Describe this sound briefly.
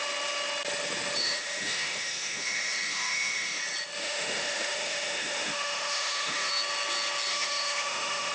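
Hitachi table saw ripping wooden boards: a steady motor whine under a rasping cut that swells and fades as boards are fed through.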